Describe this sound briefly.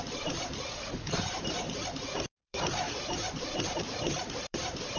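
A small A4 eco-solvent flatbed inkjet printer printing, its print-head carriage shuttling back and forth steadily.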